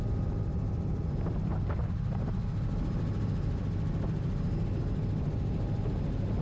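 Small helicopter's engine and rotor running steadily in flight, a loud constant low drone with a faint steady whine above it, heard from inside the cabin with the door open.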